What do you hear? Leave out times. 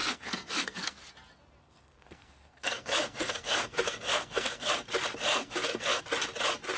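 Wooden-framed bow saw cutting through a mossy dead log with rapid, even back-and-forth strokes.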